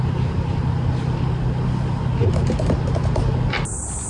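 A few scattered clicks of typing on a laptop keyboard over a low steady hum. Near the end a steady high-pitched insect chorus starts and takes over.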